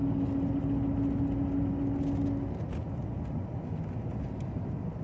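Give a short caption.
Iveco Daily minibus heard from inside the passenger cabin while driving: a steady engine drone with road rumble, its pitch climbing slowly as the bus picks up speed.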